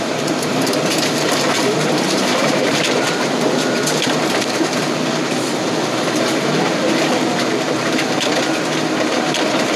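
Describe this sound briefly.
Car crusher's lid bearing down on a sedan over steady diesel engine noise, the car's metal creaking and squealing as it is flattened.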